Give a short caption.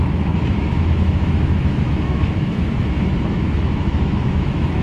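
MTR K-Train (Hyundai Rotem electric multiple unit) running at speed, heard inside the passenger car: a steady low rumble of running noise from the wheels and rails.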